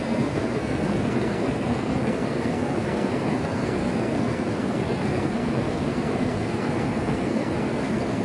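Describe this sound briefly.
Shallow river rapids rushing over rocks close by: a steady, even rush of white water.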